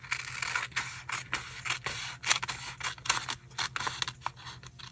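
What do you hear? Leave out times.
Scissors cutting along the edge of a paper envelope.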